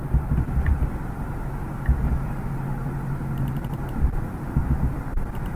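An uneven low rumble with a steady low hum under it, and a few faint clicks about two-thirds of the way through.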